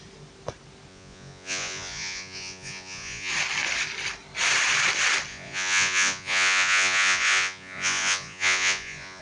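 Thin plastic bag rustling and crinkling as it is spread and tucked over a glass bowl of dough. It comes in a run of crackly bursts that grow louder about halfway through and stop shortly before the end.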